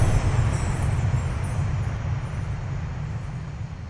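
A low, steady rumble that fades slowly away.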